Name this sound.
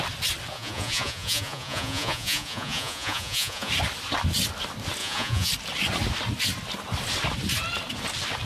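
dog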